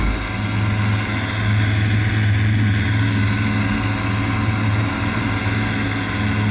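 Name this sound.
paramotor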